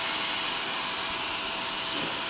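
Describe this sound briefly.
Heat gun blowing hot air: a steady rushing hiss of air from its motor-driven fan and nozzle.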